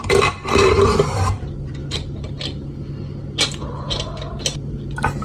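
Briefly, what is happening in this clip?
Food frying and sizzling in a pot while it is stirred with a wooden spoon, with a few utensil knocks.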